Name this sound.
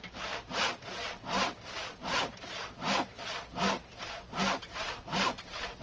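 handsaw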